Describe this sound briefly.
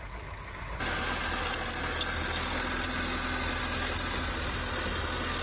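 Small Mitsubishi crawler bulldozer's diesel engine running steadily as the dozer pushes rubble.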